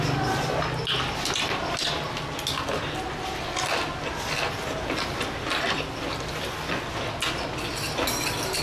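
Close-up eating sounds: chewing and slurping ramen noodles and fried chicken, with an irregular scatter of short mouth clicks and smacks.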